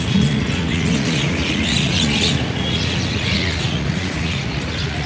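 A large flock of birds chirping and chattering from the trees, a dense continuous twittering.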